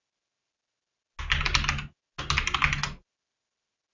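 Typing on a computer keyboard: two short runs of rapid keystrokes, the first about one and a half seconds in, the second right after it.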